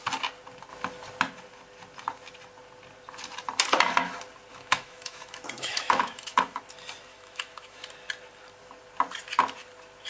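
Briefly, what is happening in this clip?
Irregular plastic clicks, knocks and rattles of a Turnigy 9X transmitter's plug-in RF module being worked loose from its rear bay by hand, with several louder knocks. A faint steady hum sits underneath.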